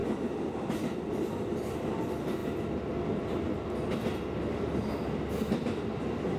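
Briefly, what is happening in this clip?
KiHa 220 diesel railcar running along the track, heard from inside the cab: steady engine and wheel noise, with occasional clicks as the wheels cross rail joints.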